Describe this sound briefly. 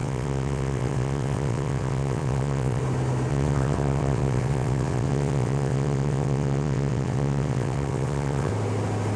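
Stock-car engine heard from inside the car.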